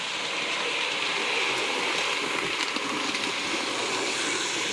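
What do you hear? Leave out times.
Model railway locomotive running on the track.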